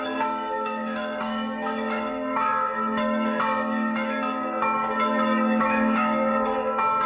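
A peal of several swinging bronze church bells ringing together, strikes of different pitches overlapping irregularly a few times a second over a deep, continuous hum.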